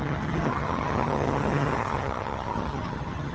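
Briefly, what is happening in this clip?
A car passing on the road.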